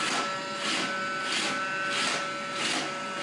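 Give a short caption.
iRobot Roomba robot vacuum running.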